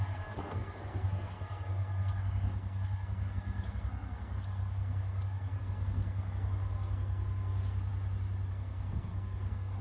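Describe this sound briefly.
Class 67 diesel locomotive, with its two-stroke V12 engine, running with a steady low drone as it hauls a rake of coaches past.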